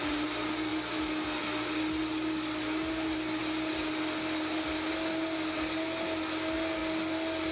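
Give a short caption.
Vitamix 5200 blender running, pulverising fruit peels and water into a liquid slurry: a steady motor whine over loud noise of the churning contents.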